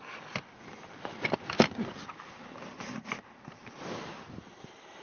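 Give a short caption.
Metal tent poles being handled and fitted inside a canvas camper tent: canvas rustling and scraping, with a few sharp clicks and knocks.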